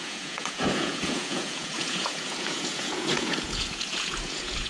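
Water being poured over a campfire's embers and a burning log: a steady hiss and slosh, with a few faint crackles.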